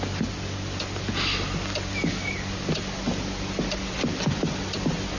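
A clock ticking steadily about once a second, with a few soft low knocks in between.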